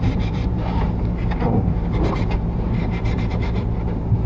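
Steel wool scrubbing back and forth over the steel blade of a Stanley No. 5 hand plane in quick, even strokes, rubbing off surface rust and the film left by rust remover.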